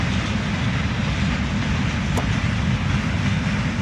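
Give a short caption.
CSX freight train passing.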